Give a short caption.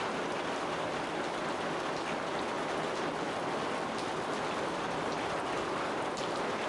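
Heavy rain pouring down steadily, an even hiss of drops hitting surfaces.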